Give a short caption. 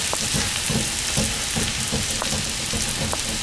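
Freshly broiled chicken parmesan sizzling in its glass baking dish: a steady hiss with many small crackling pops from the hot, browned mozzarella and tomato sauce.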